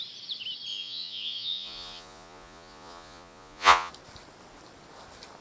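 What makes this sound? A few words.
animal calls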